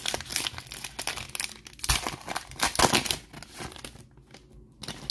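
Foil wrapper of a Panini Prizm Draft Picks card pack being torn open and crinkled by hand, crackling in dense bursts for about four seconds, loudest around the middle, then thinning to a few light rustles near the end.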